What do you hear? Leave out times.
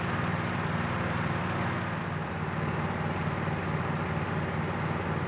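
An engine running at a constant speed, a steady mechanical drone that does not rise or fall.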